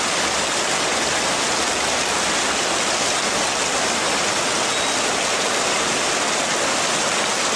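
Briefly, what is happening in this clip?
Steady rushing of river current.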